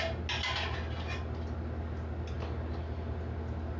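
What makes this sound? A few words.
spoon and pot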